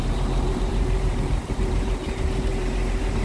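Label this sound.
truck crane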